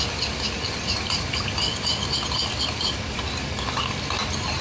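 A utensil stirring a thin sauce in a small glass bowl, ticking lightly against the glass about four or five times a second, mixing to dissolve the sugar. The ticking thins out after about three seconds.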